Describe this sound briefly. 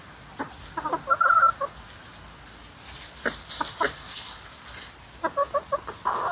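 Bantam chickens clucking faintly as they forage.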